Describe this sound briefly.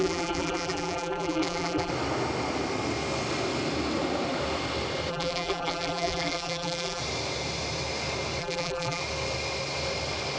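Boeing 777-200ER jet engines during landing and rollout.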